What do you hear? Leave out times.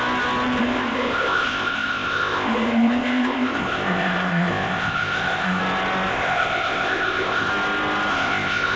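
Race car engine heard from inside the caged cockpit, running hard at high revs under load with a nearly steady pitch.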